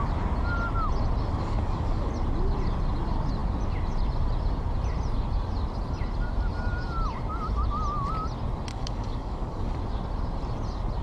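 Winter city park ambience: a steady low background noise, with small birds chirping faintly throughout. Twice, near the start and again about seven and a half seconds in, a bird gives a short wavering whistled phrase.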